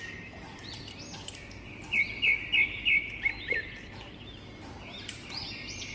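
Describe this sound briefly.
Small birds chirping over and over, many short rising-and-falling chirps.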